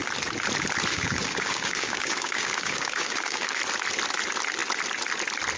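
Large body of army cadets on parade applauding: many hands clapping steadily together.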